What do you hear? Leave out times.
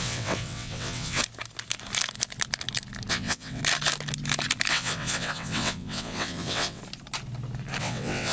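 A Topps Magic trading-card pack wrapper being torn open and crinkled, and the cards handled. It makes a dense run of quick crackles and ticks through most of the stretch, over a steady low hum.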